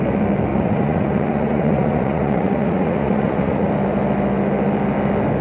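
Paramotor engine on a powered paraglider running steadily, a constant low hum with no change in speed.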